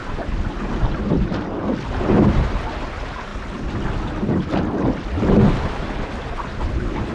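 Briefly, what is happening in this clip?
Rowing eight moving on flat water.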